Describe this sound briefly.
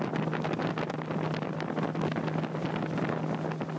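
Motorboat under way at a steady speed: the boat motor's constant drone at one unchanging pitch, with wind buffeting the microphone.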